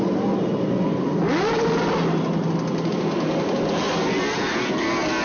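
A pack of motorcycles, sport bikes and dirt bikes, riding past with engines revving. One bike revs up sharply about a second in, and another loud, rapid-firing rev comes near the end.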